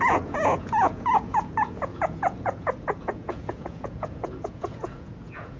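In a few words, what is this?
puppy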